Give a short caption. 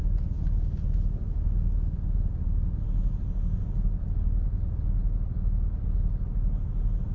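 Car driving, heard from inside the cabin: a steady low rumble of engine and road noise.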